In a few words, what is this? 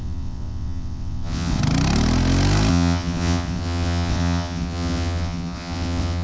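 ATV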